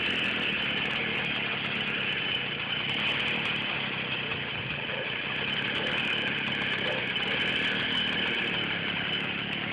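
Victa 125 two-stroke engine on a motorised bicycle, running steadily.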